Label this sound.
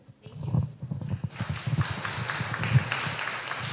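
applause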